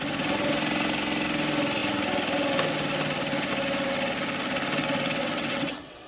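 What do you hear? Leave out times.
Pfaff 463 industrial sewing machine stitching through fabric: a short run.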